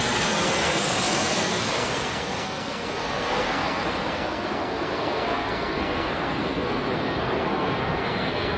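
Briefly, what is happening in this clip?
Jet airliner engine noise throughout.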